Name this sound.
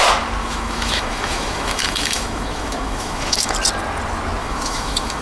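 knock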